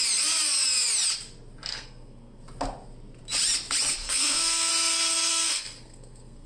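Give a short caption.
Cordless drill driving a hole saw through a wooden door to bore the lock hole.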